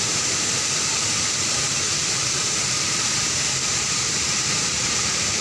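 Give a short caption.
Flour mill machinery running: a steady, loud, unchanging hiss of air and machine noise.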